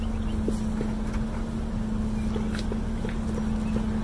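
Steady hum of a mass of honey bees in flight around a hive that a package colony has just been shaken into, with a few light knocks and clicks of handling.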